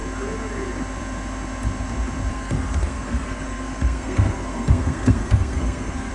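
Steady electrical hum, joined from about one and a half seconds in by irregular low thumps and a few faint clicks.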